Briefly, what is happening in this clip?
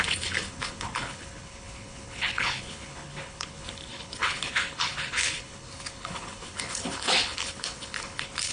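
Sheets of printer paper being rolled tightly by hand into a tube, rustling and crinkling in irregular bursts.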